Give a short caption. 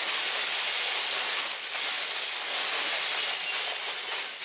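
A freight train of empty Koki container flatcars rolls past close by, its steel wheels clattering rhythmically over the rail joints.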